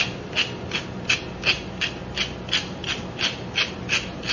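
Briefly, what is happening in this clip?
Hand-twisted pepper mill grinding pepper.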